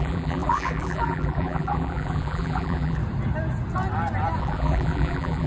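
Several people talking over one another, indistinct, over a steady low rumble.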